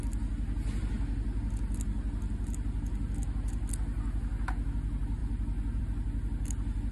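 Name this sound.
mechanical hum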